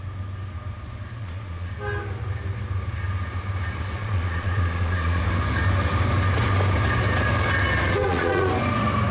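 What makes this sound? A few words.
freight train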